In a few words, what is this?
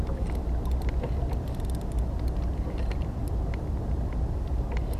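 fishing reel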